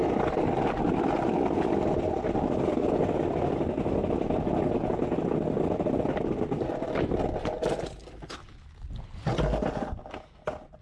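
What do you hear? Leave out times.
Skateboard wheels rolling over stone pavers with a steady rumble.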